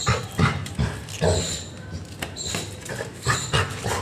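Excited pet dog being greeted and petted, giving several short, high squeaky whines amid scuffling and patting sounds.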